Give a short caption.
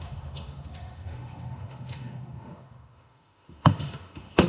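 Light, irregular clicks of a hand tool working the oil drain bolt under a Harley-Davidson Dyna.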